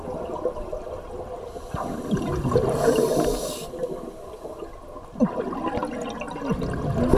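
Scuba breathing heard underwater through a regulator: a hissing inhale about two seconds in and again near the end, with gurgling exhale bubbles between.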